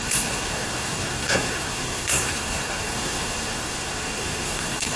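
A few faint, sharp snips of dissecting scissors cutting into a chicken's body wall and rib cage, the loudest about two seconds in, with near silence between them.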